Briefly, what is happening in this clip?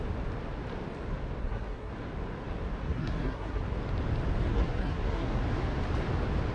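Riding noise picked up by a GoPro on a moving bicycle: wind rushing over the microphone with tyre rumble and a few small knocks.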